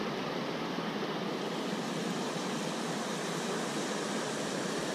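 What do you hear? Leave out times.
Rushing water of river rapids, a loud steady roar.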